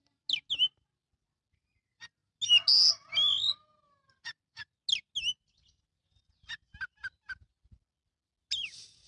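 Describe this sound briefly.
Oriental magpie-robin (kacer) singing in short, sharp whistled phrases and chirps, some gliding in pitch, with pauses between them.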